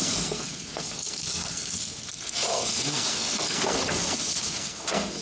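Rustling and knocking of trash being shifted in a dumpster: plastic bags, branches and junk rubbing and bumping, with a few sharp knocks.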